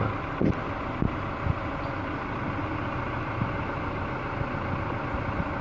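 Steady background motor hum, like an idling engine or passing traffic, with two sharp knocks about half a second in and half a second apart, and a few lighter ticks later.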